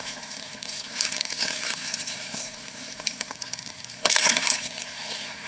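Broccoli plant being handled during harvest: leaves rustle and crinkle, then a quick cluster of sharp cracking snaps about three and a half seconds in.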